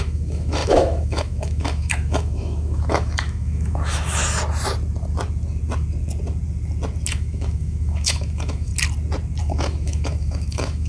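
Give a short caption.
Close-miked eating: a person biting and chewing crunchy food, starting with a pickle slice, in irregular crunches and wet mouth clicks. A steady low hum runs underneath.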